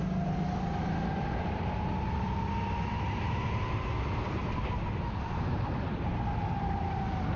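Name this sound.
kart engine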